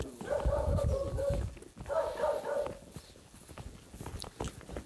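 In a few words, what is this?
animal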